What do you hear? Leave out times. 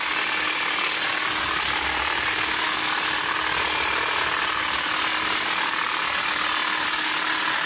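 Einhell GE-CH 1846 Li 18-volt cordless hedge trimmer running with a steady buzz, its reciprocating blades cutting through conifer hedge branches.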